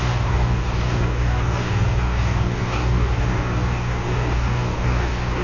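Steady low hum of an aquarium air pump, with the hiss of air bubbles streaming up through the tank water.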